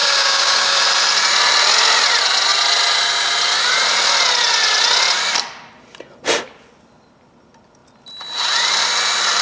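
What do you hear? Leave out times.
Power drill spinning a twisted wire brush inside the rusty jaws of a T-handle tap wrench, the wire scrubbing rust out of the metal, its pitch wavering as the load changes.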